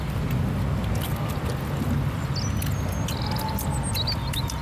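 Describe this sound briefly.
Eating sounds: chewing and scattered wet lip-smacking clicks as food is eaten by hand, over a steady low rumble.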